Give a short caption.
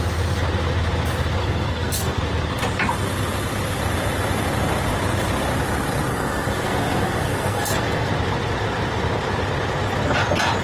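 Scania R730's V8 diesel engine running steadily, driving the hooklift hydraulics as the hook arm raises. A few metallic clanks from the hook arm.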